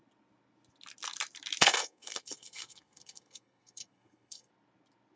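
AFL trading cards being shuffled and slid against each other by hand: a quick run of dry rustling and scraping starts about half a second in, with one sharp click, then a few light ticks as cards are set down.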